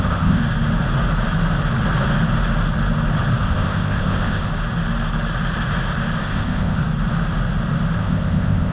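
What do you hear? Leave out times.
A car driving at a steady pace: even road and engine noise with a low rumble, unchanging throughout.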